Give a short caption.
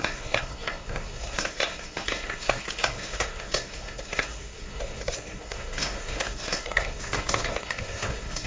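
Bernese Mountain Dog eating kibble with steak and gravy from a stainless steel bowl: sloppy wet chewing and gulping, with a steady patter of small clicks from teeth and kibble against the metal bowl and now and then a louder clink.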